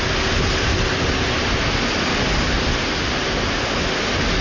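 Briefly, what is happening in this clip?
Fine gravel pouring in a continuous stream off the back of a raised end dump trailer over its swung-open tailgate: a steady rushing hiss, with wind rumbling on the microphone.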